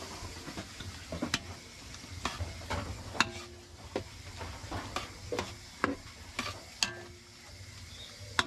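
A metal ladle scraping and knocking against a steel wok while stirring vegetables in a simmering sauce, with irregular sharp clinks about once or twice a second over a low, steady sizzle.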